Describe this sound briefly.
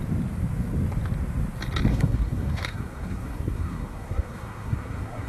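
Uneven low rumble of wind and handling noise on the microphone of a 360 camera being carried.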